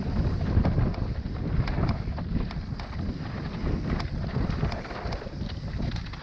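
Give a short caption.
Wind buffeting the microphone of a camera on a mountain bike riding fast down a dry dirt trail, mixed with the rumble and rattle of the tyres and bike over rough ground, rising and falling with speed.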